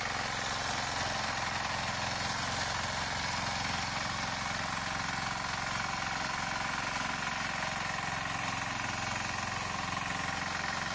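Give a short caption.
Agrimate power weeder's engine running steadily under load, its rotor tilling wet paddy mud.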